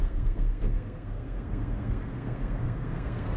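Motor vehicle engine running close by, a steady low rumble with the hum of street traffic.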